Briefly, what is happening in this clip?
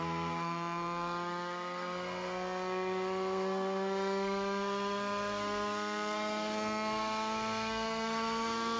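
Kawasaki Z900's inline-four engine running through an SC Project 4-2-1 full titanium exhaust system.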